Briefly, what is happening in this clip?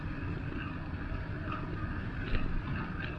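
Steady rush and low rumble of a bicycle rolling along a city street, with wind on the microphone.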